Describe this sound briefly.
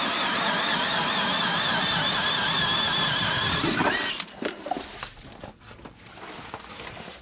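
Power ice auger drilling through lake ice.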